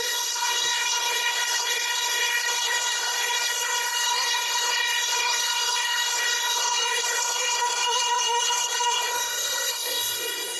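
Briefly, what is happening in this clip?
High-speed rotary carving tool running steadily while cutting grooves in wood, its pitch dipping slightly as the bit bites.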